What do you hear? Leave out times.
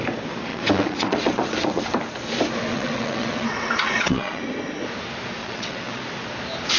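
Knife chopping zucchini on a cutting board in a run of sharp clicks.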